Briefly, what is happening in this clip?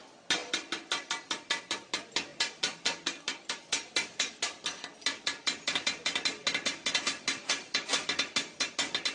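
Kata-kat chopping.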